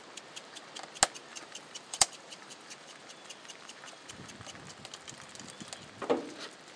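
Light, irregular crackling and small pops from eggs frying in butter in a cast-iron skillet over a small wood fire, with two sharp clicks a second apart early on.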